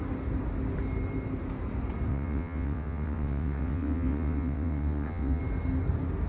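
Steady low rumble of outdoor city ambience, with a steady low hum running through it.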